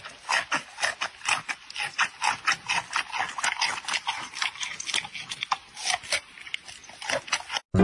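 Giant panda chewing a raw carrot: a run of crisp, wet crunches, about three or four a second.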